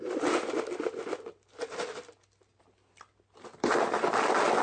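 Crinkling and rattling as a clear plastic bag and a drink cup are handled, in a few noisy bursts, with the loudest starting suddenly near the end.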